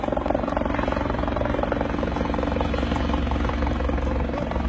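A helicopter's rotor and engine running steadily, a continuous loud beat with no let-up.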